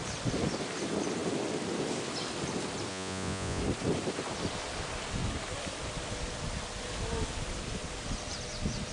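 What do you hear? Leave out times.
Wind buffeting an outdoor microphone in uneven gusts.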